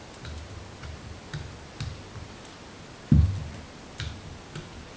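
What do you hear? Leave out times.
A toothpick pricking the skin of a raw sweet potato: scattered faint small ticks.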